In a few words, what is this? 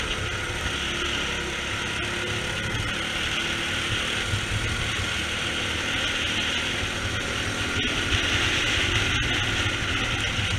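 go-kart engine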